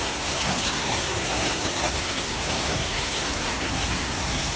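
Steady downpour of rain falling onto a flooded street and lawn, an even, unbroken hiss.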